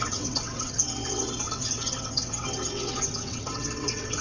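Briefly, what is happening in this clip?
Aquarium water bubbling and trickling from the tank's aeration: a dense, fine crackle of bursting bubbles over a steady low hum.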